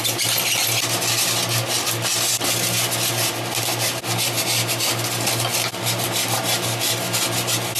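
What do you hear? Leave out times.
Pen and utility knife scratching and scraping on styrofoam sheets as a circle is marked and cut out: a dense run of quick scratchy clicks and rubs, over a steady low hum.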